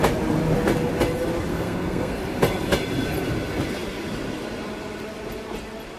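ER2R DC suburban electric multiple unit running past at speed, its wheels clicking over the rail joints in pairs. The running noise fades steadily as the train pulls away.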